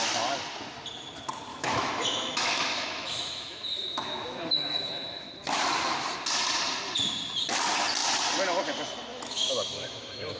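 Frontenis rally: rackets striking the ball and the ball smacking against the frontón wall, a string of sharp, irregularly spaced cracks that ring out in the hall's echo. Spectators' voices can be heard between the hits.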